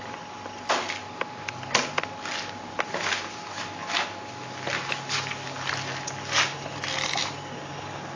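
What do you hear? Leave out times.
Cats moving on a tile floor and pawing at a wooden kitchen cabinet.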